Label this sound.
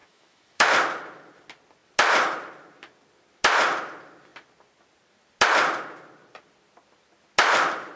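pistol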